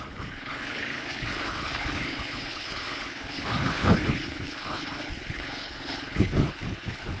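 Single-cylinder four-stroke engine of a 1989 Yamaha Moto 4 250 ATV running steadily under way, with a couple of short low thumps about three and a half and six seconds in.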